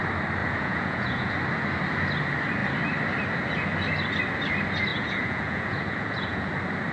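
Small birds chirping briefly, several times, over a steady background rumble and hiss.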